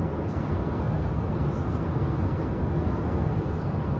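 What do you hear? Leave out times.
A car driving at a steady road speed.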